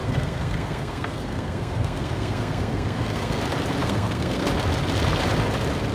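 Heavy rain falling on a moving car, heard from inside the cabin as a steady hiss over a low rumble of the car on the wet road.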